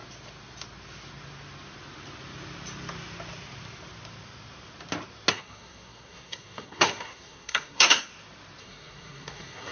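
Screwdriver and screws working on the plastic back cover of a Sony KDL-40BX450 LCD TV being taken apart: a handful of sharp clicks and knocks in the second half, over a steady low hum.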